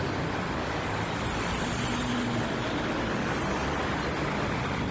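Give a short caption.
City street traffic with C2-class low-floor trams running past.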